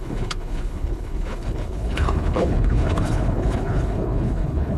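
Cabin sound of a Toyota Crown Athlete +M with its supercharged 3.5-litre V6 driving: a steady low engine and road rumble with a few light clicks, and hardly any exhaust note from the stock system.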